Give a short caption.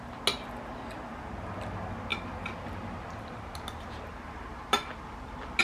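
A metal spoon clinking and scraping against a ceramic bowl while scooping food.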